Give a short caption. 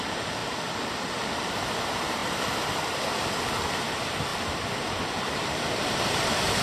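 Steady wash of ocean surf on a beach.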